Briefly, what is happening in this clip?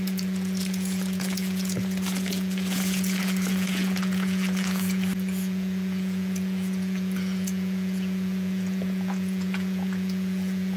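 Close chewing and small wet mouth clicks from eating bread, over a steady low hum.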